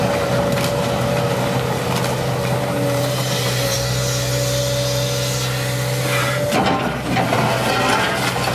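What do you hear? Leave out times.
JCB tracked excavator's diesel engine running steadily while its demolition grab works through brick and concrete rubble.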